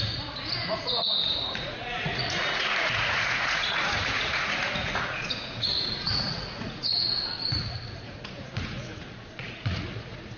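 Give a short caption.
Live high-school basketball game sound in an echoing gym: a basketball dribbling and bouncing, sneakers squeaking on the hardwood, and players' and spectators' voices.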